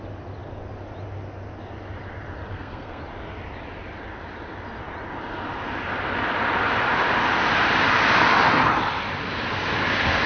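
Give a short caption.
Airbus A330 Voyager tanker's twin Rolls-Royce Trent 700 turbofans on final approach with gear down.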